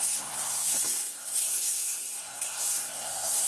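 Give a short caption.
Husqvarna 226R brushcutter's two-stroke engine revving up and down as it cuts tall grass.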